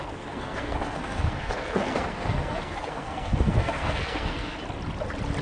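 Wind buffeting the microphone in several short low gusts, over a steady wash of open water.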